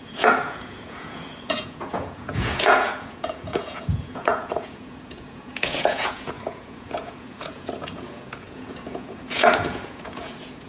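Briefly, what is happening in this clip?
Chef's knife slicing fresh okra pods on a wooden cutting board.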